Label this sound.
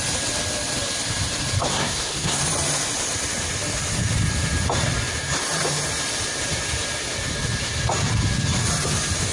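steam locomotive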